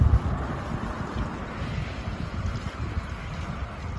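Wind buffeting the microphone: an uneven low rumble, strongest in the first half second, then steadier.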